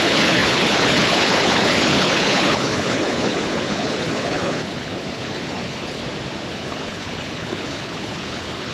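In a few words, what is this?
waterfall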